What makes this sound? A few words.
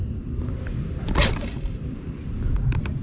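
fishing reel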